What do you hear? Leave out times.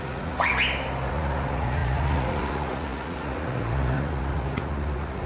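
Steady low street rumble, like traffic going by, with a few short sharp clicks or knocks spread through it.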